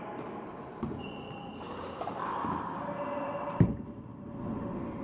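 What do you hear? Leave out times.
Frontenis rally: a rubber ball struck by rackets and smacking off the fronton wall and floor, sharp irregular impacts ringing in a large hall, with voices in the background.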